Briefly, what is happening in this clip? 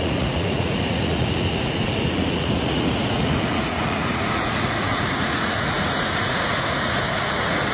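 Steady, loud rush of a large waterfall in heavy flow, with water pouring over rock ledges and churning in the pool below.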